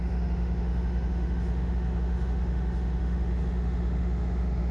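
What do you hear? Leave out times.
Heavy diesel locomotive engine running at a steady, unchanging note.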